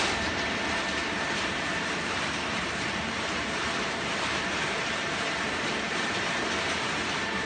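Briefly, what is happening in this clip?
A fully automatic horizontal hydraulic baling press for waste cardboard is running. It makes a steady mechanical hum with several steady tones.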